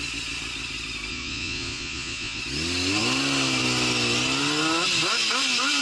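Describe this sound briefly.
Motorcycle engine running low and steady.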